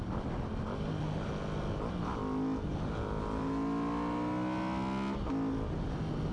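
Ducati Hypermotard 1100's air-cooled L-twin engine pulling hard under full throttle: its note rises steadily for about three seconds, with a brief break near the start of the climb, then drops back near the end. Heavy wind rush from highway speed runs underneath.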